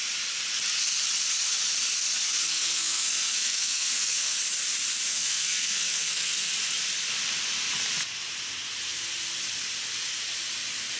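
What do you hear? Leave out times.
N-gauge model trains, a Kiha 81/82 diesel set and a 201 series electric set, running side by side: a steady hissing rush of wheels on rails over a faint motor hum.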